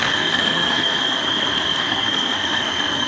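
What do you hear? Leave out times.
Food processor motor running steadily, its blade mincing roasted garlic cloves in olive oil, with a steady high whine over the whirring.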